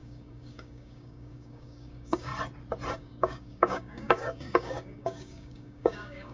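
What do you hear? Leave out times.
Wooden spoon scraping and knocking against a frying pan as sautéed onions are pushed out of it into a bowl.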